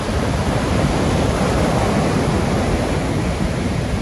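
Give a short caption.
Heavy, wind-churned surf breaking and washing up the sand, with strong wind buffeting the microphone.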